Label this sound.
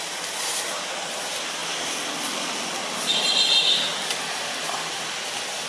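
ambience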